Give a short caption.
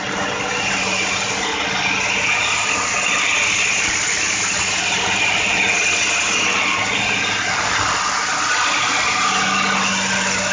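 Diesel engine of a Hitachi hydraulic excavator running steadily at constant speed, heard from on the machine.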